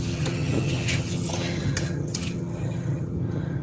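A low, steady hum throughout, with a few faint soft clicks.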